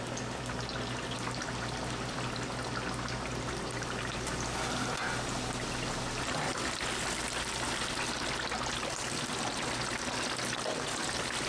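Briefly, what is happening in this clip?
Deep-fried breaded pork cutlets sizzling in a commercial fryer's oil, over a steady low hum, with a few light clicks.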